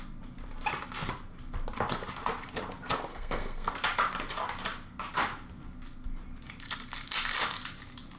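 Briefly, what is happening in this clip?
Foil hockey card pack wrappers being torn open and crinkled, in irregular bursts of rustling. A few sharp knocks stand out.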